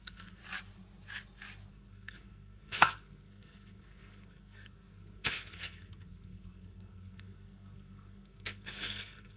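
Knife cutting a banana into chunks over the batter bowl: three louder sharp knocks about two and a half seconds apart, with fainter taps between.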